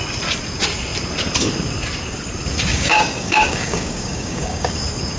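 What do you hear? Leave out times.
Night crickets trilling steadily, with scattered sharp knocks and clatters of camp gear being handled on a metal table.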